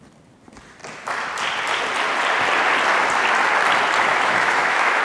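Audience applauding, coming in about half a second in and building quickly to a steady level.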